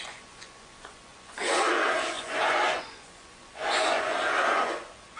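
Stifled, breathy laughter close to the microphone, in two bursts of about a second each and a short third one near the end.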